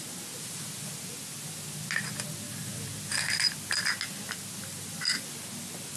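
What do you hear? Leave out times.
Small hand-held objects clicking and clinking as they are handled.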